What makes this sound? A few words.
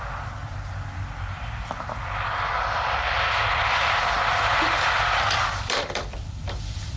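telephone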